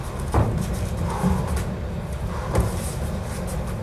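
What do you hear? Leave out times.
Light bare-knuckle sparring on foam mats: heavy breathing and panting with bare feet shuffling and scattered thuds of footfalls and blows.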